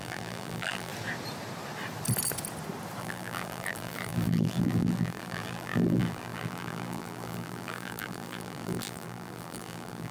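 An adult dog and a puppy play-fighting, making scattered short dog noises: a brief high yip about half a second in, and a cluster of louder low-pitched sounds about four to six seconds in.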